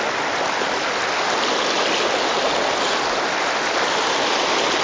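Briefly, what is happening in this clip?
Mountain stream running steadily, an even rush of water.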